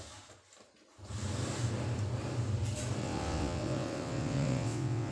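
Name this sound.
motor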